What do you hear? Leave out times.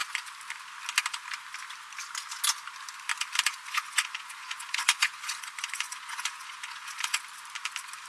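Wiring harness and its plastic connectors rattling and clicking irregularly as the harness is pulled through a drilled hole in the skid steer's sheet-metal panel. The sound is thin, with no low end.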